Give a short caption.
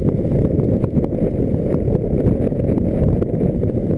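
Ford F-250 Super Duty pickup driving over a rough prairie two-track, heard as a loud, steady low rumble of wind and road noise on a camera mounted outside the truck by the front wheel.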